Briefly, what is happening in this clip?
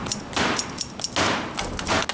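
Wire whisk working whipped cream into custard cream in a stainless-steel bowl: soft stirring and scraping.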